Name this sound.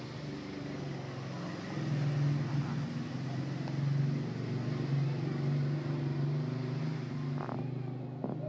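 motor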